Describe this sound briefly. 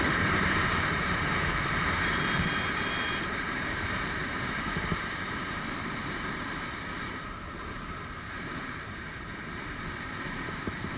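Lifan KPR150 motorcycle engine running hard at high speed, under a heavy steady rush of wind over the camera.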